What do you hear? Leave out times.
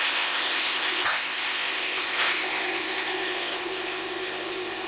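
Electric hoof-trimming grinder running steadily with a constant whine while it takes horn off a cow's claw, with a few faint clicks.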